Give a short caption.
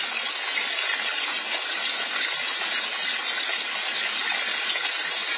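Steady splashing of a small backyard pond fountain, an even rush of falling water with no change in strength.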